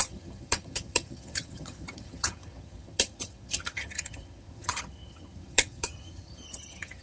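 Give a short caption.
Eggs being cracked open with a metal spoon over a plastic mixing bowl: a run of sharp taps and clicks.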